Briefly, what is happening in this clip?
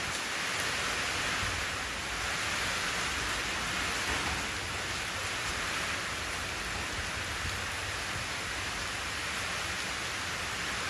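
Steady rain falling into a shallow puddle on concrete: a continuous hiss of drops splashing on the water surface.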